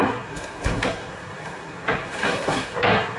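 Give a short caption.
Large moulded plastic wall panels of a prefabricated bathroom pod knocking and scraping as they are shifted by hand and stood against one another: about seven separate knocks and scuffs.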